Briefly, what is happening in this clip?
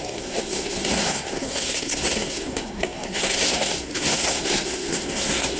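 Bubble wrap around a parcel crinkling and rustling as it is handled and cut open.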